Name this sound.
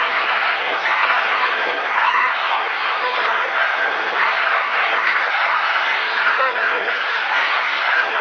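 explosion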